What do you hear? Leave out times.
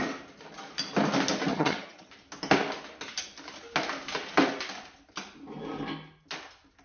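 Broken piston and ring fragments rattling and clattering out of a blown LS7 aluminium V8 block as it is rolled over on an engine stand.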